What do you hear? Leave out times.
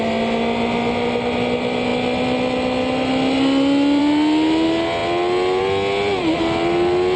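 Onboard sound of a road-racing sport motorcycle's engine pulling away.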